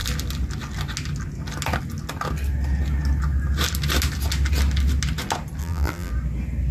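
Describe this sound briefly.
A dog eating dry kibble mixed with a cooked fish tail, with an irregular run of crisp crunches and clicks as it chews. A low steady rumble runs underneath.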